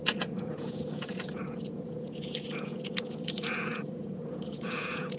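Plastic case of a handheld oscilloscope being handled and prised apart: scattered sharp clicks and several short scraping rubs of plastic parts, over a faint steady hum.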